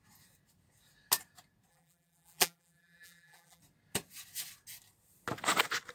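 Handling noise: three sharp clicks or knocks spread over about three seconds, then a short burst of rubbing and rustling near the end, as the tablet is picked up.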